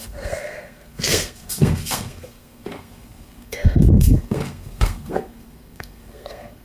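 Plastic shrink wrap on a CD album being poked with a pen and torn open, in several short crackling bursts, the loudest about halfway through, mixed with loud breathing close to the microphone.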